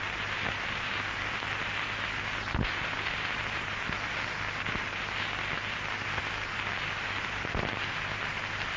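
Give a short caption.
Steady hiss and low hum of an old film soundtrack, broken by a few sharp clicks.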